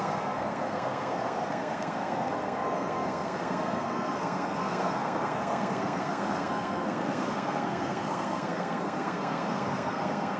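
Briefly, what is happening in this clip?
Steady running noise of aircraft and de-icing machinery beside a parked Airbus A320: an even rush with one constant whining tone over it.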